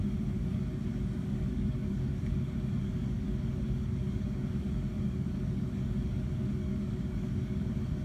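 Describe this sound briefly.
Steady cabin noise inside a Boeing 757-200 taxiing with its jet engines at idle: an even low rumble with a steady hum.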